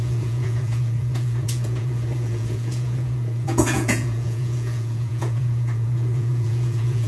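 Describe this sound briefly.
A wok of coconut milk cooking under a heap of leafy greens, with a few scattered sharp clicks from the pan.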